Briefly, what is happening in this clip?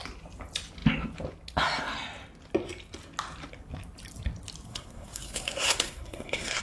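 Close-miked chewing and slurping of saucy cheese stir-fried ramyeon noodles, with wooden chopsticks clicking and scraping on a steel tray. The sound is a string of wet mouth smacks and sharp utensil clicks.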